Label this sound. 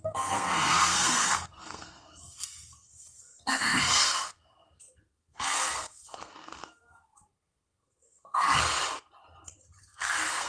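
breathing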